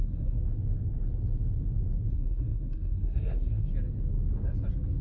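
Steady low rumble of a moving passenger train, heard from inside the carriage corridor, with a brief faint voice about three and a half seconds in.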